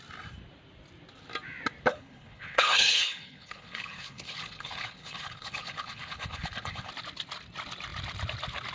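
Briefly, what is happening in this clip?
Hands scrubbing a clay pot of small fish with salt.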